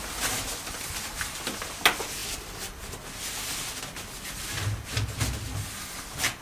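Rustling and handling of a fabric pizza-oven cover as it is pulled down over the oven, with one sharp click about two seconds in and a few soft low bumps near the end.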